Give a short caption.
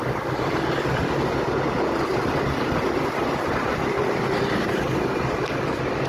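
An engine running steadily with a low hum, under a continuous rush of wind or travel noise.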